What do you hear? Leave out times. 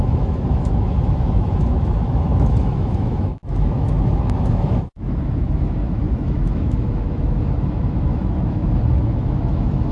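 Steady road noise inside a car cruising on a highway, a low rumble of tyres and engine.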